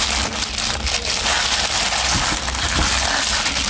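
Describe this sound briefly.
Thin disposable plastic gloves crinkling and rustling while hands knead and rub marinade into a wet, boiled pig's head in a metal bowl, with a dense crackle of small clicks and squelches throughout.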